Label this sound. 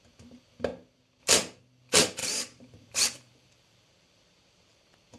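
cordless drill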